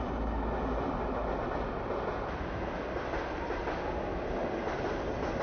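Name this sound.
train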